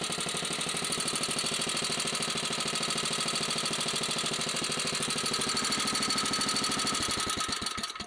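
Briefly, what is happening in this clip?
Ungoverned 5 hp Briggs & Stratton single-cylinder engine running loud and fast.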